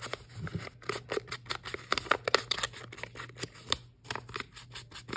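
Paper edges being distressed for a grungy, worn look: quick, irregular scraping strokes along the edge of a sheet, several a second.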